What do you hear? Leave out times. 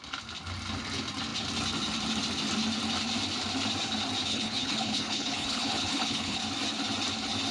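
An 80 cc two-stroke bicycle engine running steadily, driving the chain through a jackshaft shifter to the pedal crank and rear cassette.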